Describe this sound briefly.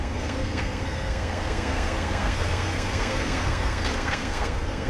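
2019 Ram Rebel pickup driving on an off-road trail: a steady low engine and drivetrain rumble with road noise, broken by scattered light knocks and clicks.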